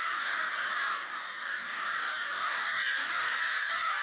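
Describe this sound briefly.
A large flock of crows cawing, many calls overlapping without a break.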